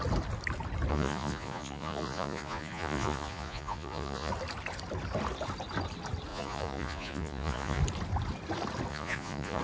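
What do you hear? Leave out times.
Kayak being paddled on choppy water: irregular splashes of the paddle and water slapping against the hull.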